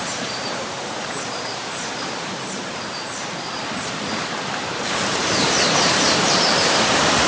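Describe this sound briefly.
Ocean surf.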